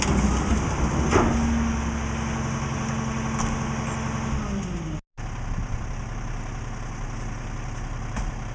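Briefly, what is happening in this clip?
Rear-loader garbage truck's diesel engine idling, with thuds and bangs as bags are thrown into the hopper and a cart is tipped and knocked empty by the cart tipper.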